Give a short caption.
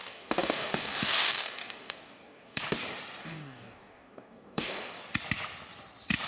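Aerial fireworks going off: a series of sharp bangs, each trailing off in a crackling hiss.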